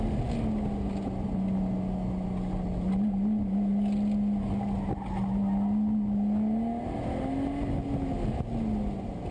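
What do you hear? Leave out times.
Lotus Exige S V6's supercharged 3.5-litre V6, heard from inside the cabin while driven hard. The engine note climbs and drops repeatedly as it revs through the gears.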